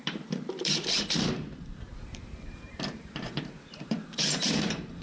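Short clicks and scrapes of a metal screen-door lock catch being worked out of the aluminium door frame and a new one fitted in its place. There are a few brief bursts, the loudest near the end.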